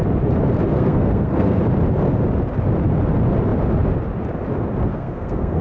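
Jet engines of an Airbus A300 freighter on its take-off roll, a loud, steady, deep rumble from the twin turbofans as the jet accelerates away down the runway.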